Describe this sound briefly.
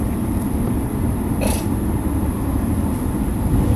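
Car cabin noise.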